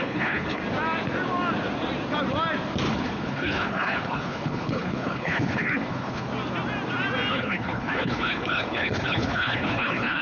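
Players shouting and calling to each other across an open football pitch, at a distance, with wind rumbling on the microphone. A few short, sharp knocks come through, around three seconds in and twice near the end.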